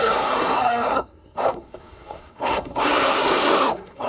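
Cordless drill/driver driving screws through a hanger strap into a wooden floor joist, in two runs. The first slows and drops in pitch as the screw seats, ending about a second in. The second is a shorter, steady run about three seconds in.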